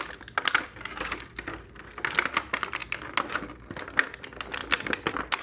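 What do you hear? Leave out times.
Plastic toy packaging being handled and opened: a steady, irregular run of crinkling, clicking and tapping.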